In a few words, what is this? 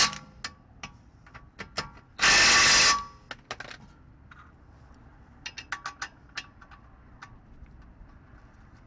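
impact wrench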